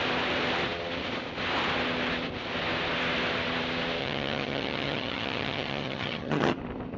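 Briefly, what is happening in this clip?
Off-road motorcycle engine running under way, its pitch shifting up and down with throttle and gear changes, under heavy wind noise on a helmet-mounted microphone.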